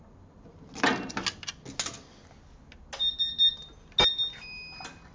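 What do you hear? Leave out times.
A metal wrench clinking and knocking against the brass fitting of a water flow switch as a leaking hose joint is retightened.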